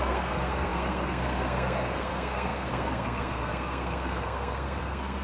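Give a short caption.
Diesel engines of two Belarus tractors running steadily under heavy load, coupled together to pull a trolley loaded with sugarcane.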